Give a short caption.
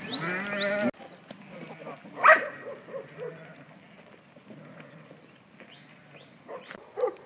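A flock of sheep bleating.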